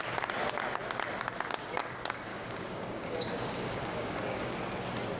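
Table tennis ball bouncing repeatedly: a quick, even run of light clicks, about six a second, that fades and stops after a little over two seconds.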